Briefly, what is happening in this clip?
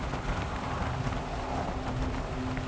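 Road and wind noise from inside a moving vehicle at speed.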